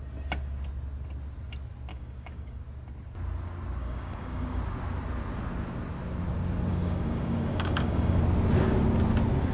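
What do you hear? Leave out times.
Steady low rumble of a running motor vehicle engine.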